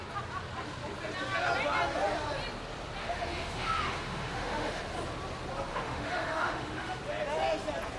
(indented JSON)
{
  "date": "2006-01-03 21:45:00",
  "description": "Captured from a 5th floor balcony facing the street; Av. Julius Nyerere, Maputo, Mozambique; equipment used: Sony MZ-R70 and ECM-MS907.",
  "latitude": "-25.97",
  "longitude": "32.59",
  "altitude": "67",
  "timezone": "Africa/Maputo"
}